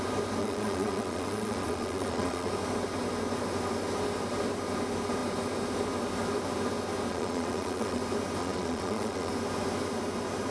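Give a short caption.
Diamond DA40 NG's Austro AE300 turbodiesel engine and propeller running at a steady setting in flight, heard inside the cockpit as a constant drone with several steady tones over a rush of air.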